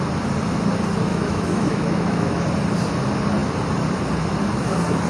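Steady background noise, a continuous low hum with hiss, picked up by the microphone.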